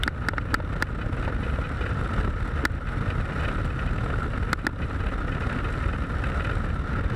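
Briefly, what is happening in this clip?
Onboard sound of a motorcycle riding at a steady speed.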